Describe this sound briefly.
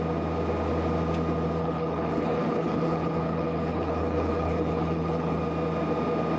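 Cabin noise of a Saab 340B turboprop airliner in flight: the steady drone of its General Electric CT7 turboprop engines and propellers with a high whine above it.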